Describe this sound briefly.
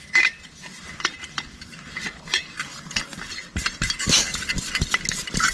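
Metal and plastic parts of a Jetboil stove clinking and knocking as the burner is screwed onto its gas canister and the pot fitted.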